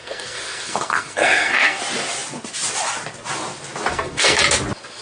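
A PCIe card scraping and knocking against its slot and the metal case as it is pushed and worked into place, with a cluster of sharp clicks near the end as it seats.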